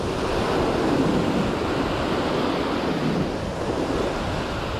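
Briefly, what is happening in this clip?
Small ocean waves breaking and washing up a sandy shore.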